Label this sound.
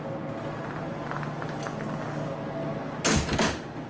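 door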